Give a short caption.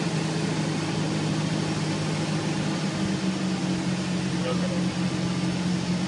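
Cessna 172S's four-cylinder Lycoming IO-360 engine and propeller droning steadily, heard inside the cockpit, at the reduced power of a final approach to landing.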